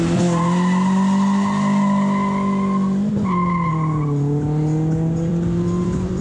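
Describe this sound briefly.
Chevrolet Celta hatchback's engine held at high revs with its tyres squealing in a skid. The sound is loud and steady.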